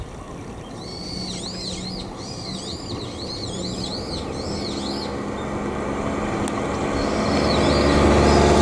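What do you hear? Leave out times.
A small bird calls in quick runs of a short, repeated arched chirp, several runs with pauses between.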